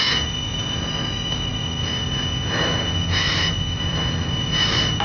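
Eerie sustained drone of a horror soundtrack: several steady high-pitched tones over a low rumble, with a few short hissing swells and one sharp click near the end.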